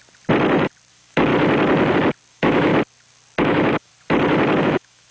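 Machine gun firing in bursts of automatic fire: six bursts with short pauses between them. The two longest last about a second each.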